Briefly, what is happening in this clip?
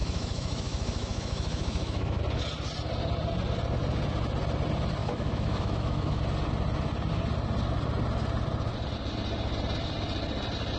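Homemade circular sawmill running, its large blade ripping lengthwise through a rain tree (trembesi) log over a steady engine drone.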